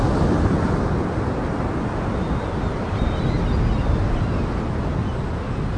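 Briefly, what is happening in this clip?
Surf.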